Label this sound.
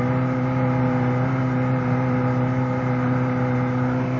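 outboard motor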